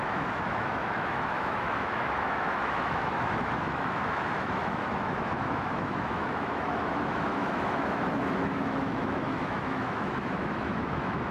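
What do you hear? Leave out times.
Steady road traffic noise: the tyre roar of passing cars, swelling and easing gently as vehicles go by, with a faint low engine hum now and then.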